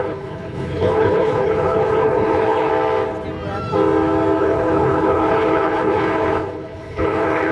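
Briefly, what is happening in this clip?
Amtrak GE P42DC locomotive's multi-chime air horn blowing a chord in a series of long blasts with short breaks between them as the train approaches and passes. A low rumble of the train runs underneath.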